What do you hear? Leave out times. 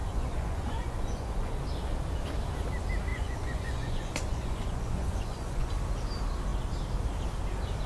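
Countryside ambience.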